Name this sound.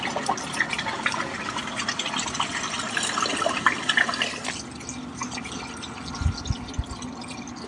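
draining water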